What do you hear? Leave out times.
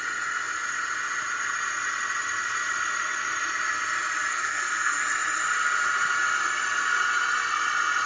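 A steady hiss that grows slightly louder.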